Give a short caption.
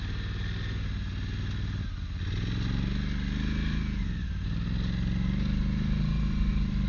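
ATV (quad bike) engine running under load off-road, its note rising and falling with the throttle.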